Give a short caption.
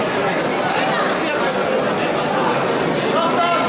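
Many people talking at once in a large hall: indistinct crowd chatter with no single clear voice.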